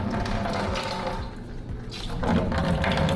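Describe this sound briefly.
Apple cider running out of a siphon tube into a plastic pail, a steady splashing fill.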